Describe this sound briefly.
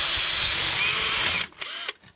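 Ryobi cordless drill running in about five short bursts, drilling out the rivets that hold a pressed-steel toy car body together, with a brief rising whine as the motor spins up on some bursts.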